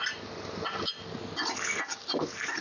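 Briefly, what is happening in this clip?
Chopped garlic sizzling in oil in a steel wok while a metal spatula scrapes and clatters against the pan in quick irregular strokes.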